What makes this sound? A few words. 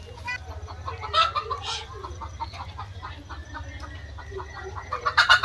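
chicken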